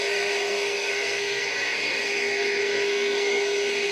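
Electric pool pump motor running: a steady hum with a fainter high whine above it.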